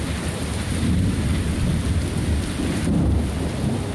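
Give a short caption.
Thunder rumbling low in several swells.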